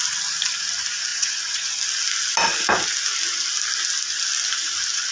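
Sliced onions and chopped tomatoes sizzling steadily in hot oil in a pan, with two sharp knocks close together a little past halfway.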